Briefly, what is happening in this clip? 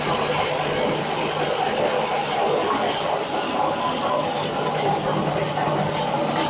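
Automatic turntable bottle filling and capping machine running: a steady mechanical whirr over a low hum, with scattered faint clicks from the rotary table and capping head.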